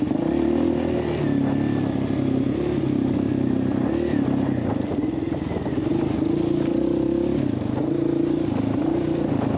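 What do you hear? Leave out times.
Quad bike (ATV) engine running steadily while riding, its pitch rising and falling with the throttle, with some rattling clatter over it.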